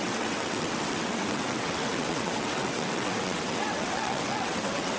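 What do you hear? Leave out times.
Steady rushing of a whitewater rapid: river water pouring and churning through a surfing hole, heard close to the water.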